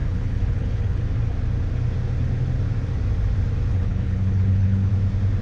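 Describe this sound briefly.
A car engine idling steadily with a low, even rumble.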